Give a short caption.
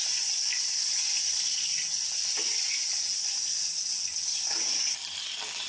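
Pieces of taki (spotted snakehead) fish shallow-frying in hot oil in a metal wok: a steady sizzle, with a few scrapes and clinks of a metal spatula turning the fish.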